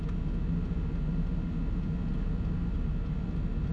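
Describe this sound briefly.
Steady drone of a vehicle driving along a road: engine and road noise, even throughout, with no horn or other sudden sound standing out.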